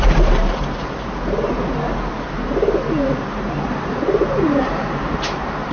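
A pigeon cooing low three times, each a short bending phrase. A loud bump at the very start, and a single sharp click near the end.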